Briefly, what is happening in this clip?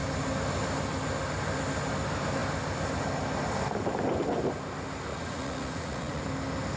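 Amtrak passenger train rolling past at close range: a steady, loud rumble and rattle of wheels on the rails, with an even, repeating beat.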